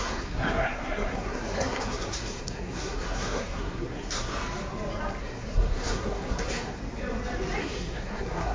Paris, Marché des Enfants Rouges, market ambience
short walk around the roof-covered market
Paris, France, May 2011